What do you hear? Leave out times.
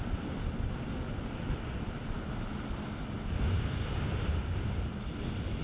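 Jet ski engine and water jet running at speed, a steady engine drone over the rush of spray and wake.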